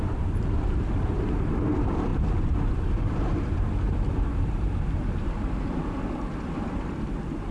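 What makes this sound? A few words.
boat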